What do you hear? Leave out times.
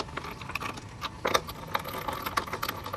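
Lug nuts being spun and threaded by hand onto the wheel studs, making irregular light metallic clicks and clinks.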